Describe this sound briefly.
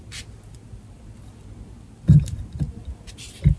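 Micrometer ratchet stop clicking in several short, rapid runs as the thimble is turned down onto a deck height plate. The clicking is the sign that the spindle has closed on the plate at its set measuring pressure. Two dull knocks come in the later part.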